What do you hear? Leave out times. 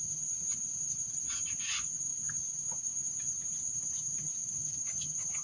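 A steady, high-pitched shrill tone runs throughout, with a few soft scrapes and taps as a knife cuts a slab of semolina kesari on a plastic cutting board.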